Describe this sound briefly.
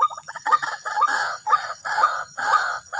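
White-breasted waterhen calling.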